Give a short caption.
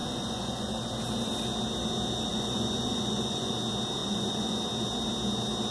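Steady electrical hum from the running power setup under load, with a thin high whine and a hiss over it, unchanging throughout.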